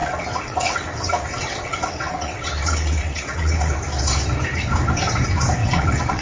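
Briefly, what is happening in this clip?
Aquarium sponge filters bubbling: a steady stream of air bubbles rising and breaking at the water surface, with continuous gurgling and dripping.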